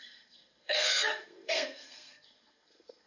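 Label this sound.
cough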